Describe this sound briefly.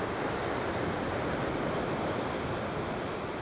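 Ocean surf washing against the rocks: a steady rushing noise with no breaks.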